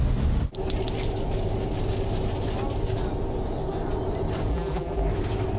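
Steady drone of the Alaska ferry Chenega under way, heard on its open deck, with a steady machinery hum over the rushing noise. The sound breaks off abruptly about half a second in and resumes with a slightly different balance, as at an edit cut.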